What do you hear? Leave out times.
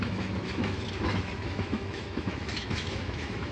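Passenger train passing close by, its wheels clattering rhythmically over the rail joints.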